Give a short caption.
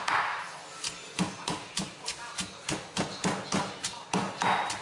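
Stone pestle pounding shallots, chillies and lemongrass with salt in a stone mortar, making a curry paste.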